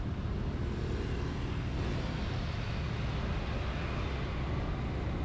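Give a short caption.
Steady city road-traffic noise with a constant low rumble, with no single event standing out.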